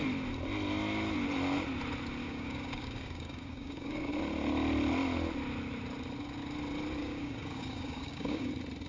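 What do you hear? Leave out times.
Dual-sport motorcycle engine running as the bike rides a rough dirt trail, its pitch rising and falling over and over with throttle and gear changes.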